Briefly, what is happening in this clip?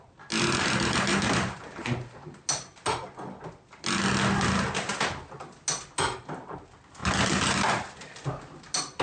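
High-lift farm jack being pumped by its handle to raise a section of floor framing.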